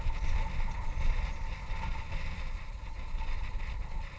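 Wind buffeting the microphone, a fluctuating low rumble, with a faint steady high whine running underneath.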